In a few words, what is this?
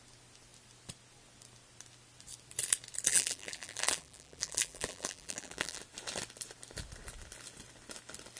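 tissue paper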